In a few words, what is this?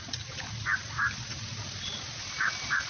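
animal call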